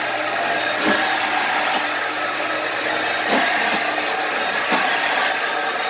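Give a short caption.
Carpet-cleaning machine running steadily on stair carpet, a steady motor hum with a hiss and occasional sharper passes of the tool.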